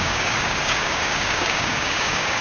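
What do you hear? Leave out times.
Heavy rain pouring steadily onto pavement and foliage, a dense even hiss.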